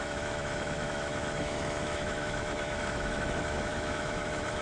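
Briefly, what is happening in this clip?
Motorized bicycle's 80cc two-stroke kit engine running at a steady cruising speed, its pitch holding even, over a steady rush of wind and road noise.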